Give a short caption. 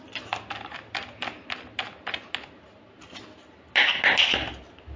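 Handling of an electric drill's keyed chuck and a plastic sanding-disc backing pad as the pad's shank is fitted and tightened by hand: runs of light clicks and rattles.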